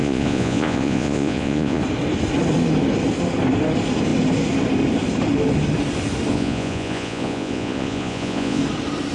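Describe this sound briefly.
SNCF 140 C 231, a 2-8-0 Consolidation steam locomotive, working a train of vintage coaches as it pulls away, with continuous running noise from the engine and the rolling coaches.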